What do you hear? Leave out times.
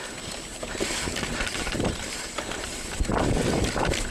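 Mountain bike rolling over a rough, stony track: tyres crunching on loose stones and the bike rattling over the bumps.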